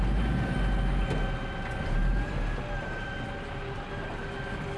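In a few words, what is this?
truck engine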